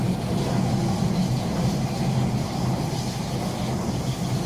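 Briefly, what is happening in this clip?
Singapore MRT electric train running, heard from inside the carriage: a steady, even rumble of wheels on the rails and the traction motors.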